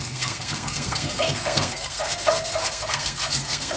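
Toothbrush bristles scrubbing back and forth on wet, toothpaste-coated glass in quick repeated strokes. The dried toothpaste is being worked to lift mould off the pane.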